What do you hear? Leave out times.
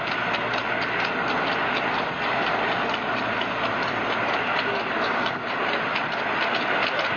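Steady engine and road noise of a vehicle driving along the road, with the quick, even clatter of a trotting horse's hooves on tarmac.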